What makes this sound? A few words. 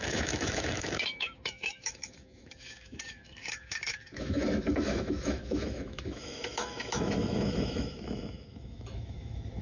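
camp stove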